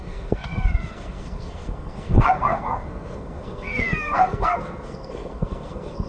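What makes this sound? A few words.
cat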